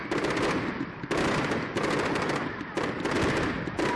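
Fireworks display: aerial shells bursting overhead in a loud, continuous string of bangs and crackle, with fresh sharp reports about a second apart.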